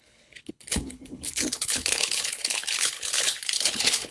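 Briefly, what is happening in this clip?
Plastic wrapping on an L.O.L. Surprise doll ball being torn and crinkled by hand as the layers are unwrapped.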